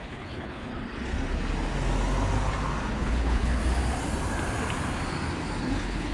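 A car passing close by: engine rumble and tyre noise swell about a second in, are loudest through the middle, and stay up as more traffic moves through the junction.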